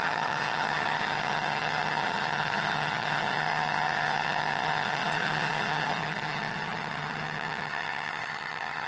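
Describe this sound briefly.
Fiat 640 tractor's diesel engine running hard under load while pulling a heavily loaded sugarcane trolley through soft ground.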